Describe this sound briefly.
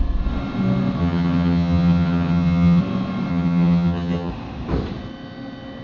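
CNC milling machine's end mill cutting a metal workpiece under flood coolant: a steady spindle and cutting whine of several held tones over a low rumble.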